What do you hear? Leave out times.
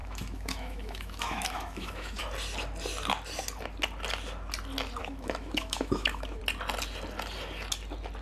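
Close-miked eating: chewing, biting and wet mouth smacks as chicken curry and rice are eaten by hand, a dense run of short clicks over a steady low hum.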